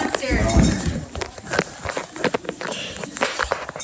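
Scattered knocks and taps with footsteps, from a handheld phone being carried and jostled, and a faint voice in the first second. The strongest knock comes a little under two seconds in.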